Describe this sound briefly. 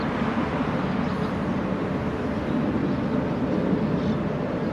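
Alstom diesel-electric locomotive idling at a distance, a steady low rumble.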